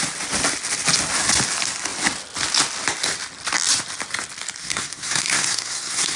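Plastic bubble wrap crinkling and crackling in irregular bursts as hands grip and pull it off a packaged box.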